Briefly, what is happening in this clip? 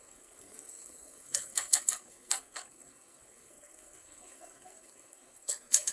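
Spatula scraping and clacking against a nonstick frying pan while diced chicken is stir-fried, in irregular bursts of sharp clicks, over a faint steady hiss.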